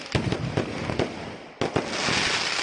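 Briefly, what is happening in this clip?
Aerial fireworks display: a continuous run of sharp bangs and dense crackling.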